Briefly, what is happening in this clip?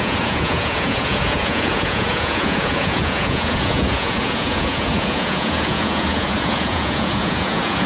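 Automatic carpet washing machine running.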